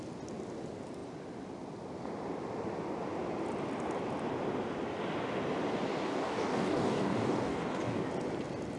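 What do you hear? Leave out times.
Sea waves breaking on the beach.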